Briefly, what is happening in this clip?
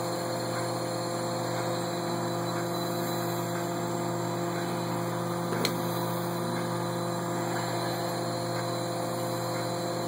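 Bedini SSG pulse motor running, its coil pulsing to keep the magnet rotor turning.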